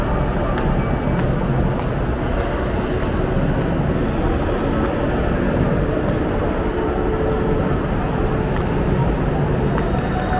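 Indoor shopping-mall atrium ambience: a steady wash of indistinct distant voices over a constant low rumble, with a few faint clicks.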